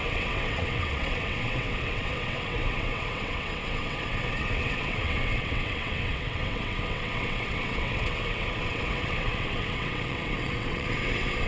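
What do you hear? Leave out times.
Motorcycle engine running steadily at trail-riding speed, its note rising and falling a little.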